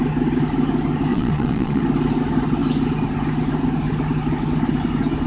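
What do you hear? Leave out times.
A steady low mechanical hum, with no pencil strokes standing out above it.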